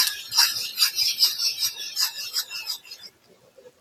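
Graphite lead of a mechanical lead holder being sharpened in a lead pointer: faint, quick scratchy grinding strokes at about three to four a second, stopping about three seconds in.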